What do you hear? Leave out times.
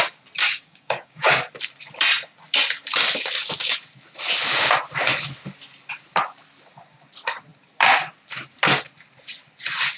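Hands opening a sealed box of 2011-12 Upper Deck The Cup hockey cards: irregular crinkling and rustling of the wrapping and packaging, with knocks as the box, lid and cards are handled on a glass counter.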